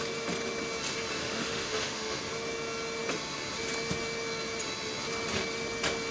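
Kobelco SK220LC hydraulic excavator demolishing a masonry building, heard sped up fourfold: a steady high-pitched machine hum over a constant hiss. Sharp knocks and cracks of breaking debris come about once a second.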